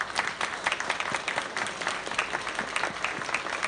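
Audience applauding, a dense patter of many hands clapping.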